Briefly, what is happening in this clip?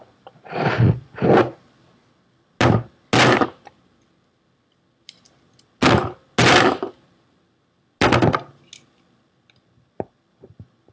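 Heavy metal hard-drive casing of a Seagate ST410800N being handled and knocked down on a wooden desk: a series of loud thunks and clunks, several coming in pairs.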